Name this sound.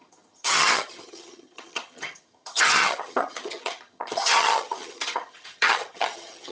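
squeeze bottle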